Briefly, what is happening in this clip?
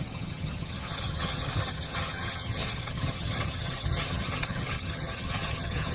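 Butter-and-herb sauce sizzling in oyster half-shells on a grill grate over a charcoal fire: a steady, crackly hiss, with a few short clicks along the way.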